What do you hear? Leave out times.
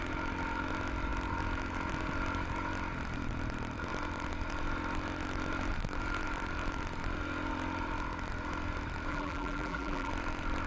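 Dual-sport motorcycle engine running steadily while riding a rough, rocky dirt track, its pitch shifting a little now and then with the throttle, over a steady deep rumble.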